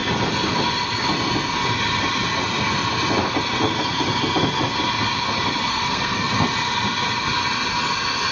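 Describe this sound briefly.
Industrial saddle tank steam locomotive running, heard from on board: a steady hiss of steam over a fast patter of exhaust beats and wheel clatter on the rails.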